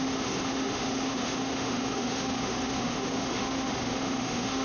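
Steady hum of operating-room equipment and ventilation: an even airy hiss with a constant low tone.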